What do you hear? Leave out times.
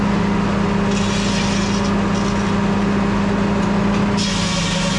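Sawmill's large circular saw blade and its belt-driven power unit running with a steady low drone.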